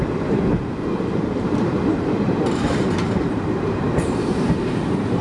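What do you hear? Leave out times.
A train running on the rails with a heavy, steady rumble.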